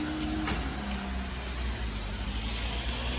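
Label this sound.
level crossing barrier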